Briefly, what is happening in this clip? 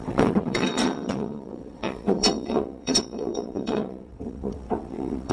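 Metal clanks, clicks and knocks from the steel parts of a three-point hitch being handled by hand as a finish mower is unhitched from a skid steer's three-point adapter. The knocks come irregularly throughout, some of them sharp.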